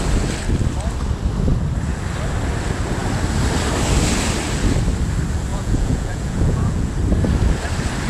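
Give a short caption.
Wind buffeting the microphone over surf on a shore.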